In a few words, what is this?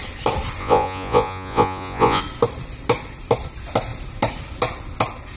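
knife chopping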